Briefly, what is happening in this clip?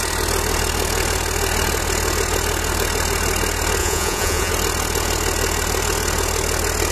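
Volvo D7E inline-six turbo-diesel of a wheel loader running steadily just after its overhaul.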